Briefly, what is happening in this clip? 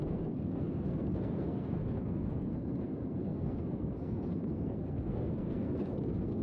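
Strong wind buffeting the microphone: a loud, steady low rumble with no letup.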